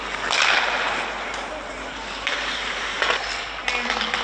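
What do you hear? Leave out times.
Ice-hockey sticks slapping pucks on the ice in shooting practice.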